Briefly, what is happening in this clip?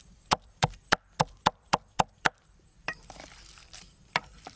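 A cleaver mincing raw meat on a wooden chopping board.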